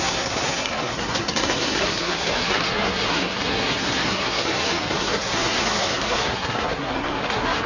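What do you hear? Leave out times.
Loud, steady wind rush buffeting the microphone on a roller coaster train running at speed, mixed with the rumble of the train on its steel track; the hiss thins and swells briefly several times as the train changes direction.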